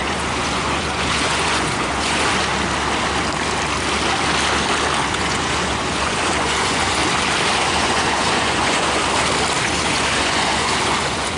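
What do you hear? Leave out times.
Wind buffeting the microphone over the wash of river water, with a steady low hum underneath.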